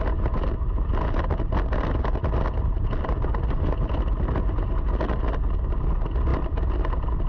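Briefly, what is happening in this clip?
Go-kart engine running hard at high revs, heard from the onboard camera: a loud, steady engine note over a heavy low rumble.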